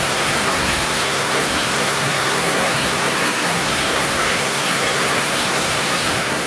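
Creek water rushing through a concrete weir channel, a steady, even rush of turbulent water that eases slightly near the end.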